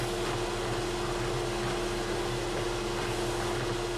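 A steady mechanical hum over an even hiss, like a small fan motor running. It holds one constant low tone and tails off slightly near the end.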